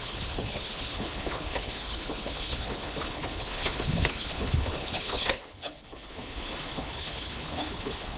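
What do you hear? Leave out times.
Vertical steam engine with reversing link gear running on compressed air: a steady hiss of exhausting air with the clatter of its valve gear and cranks. The hiss dips briefly a few times.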